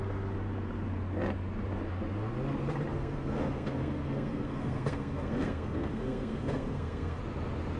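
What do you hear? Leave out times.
Ford Mustang heard from inside the cabin while driving on a highway: steady engine drone with tyre and road noise.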